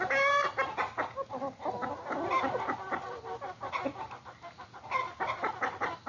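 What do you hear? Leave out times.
A flock of domestic hens clucking continuously as they feed.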